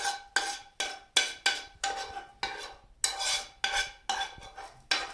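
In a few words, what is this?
spoon on pan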